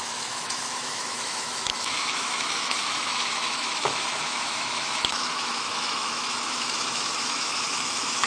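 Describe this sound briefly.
Shrimp and chopped garlic sizzling in hot oil in a frying pan: a steady hiss, with occasional sharp clicks of a utensil or the lid against the pan.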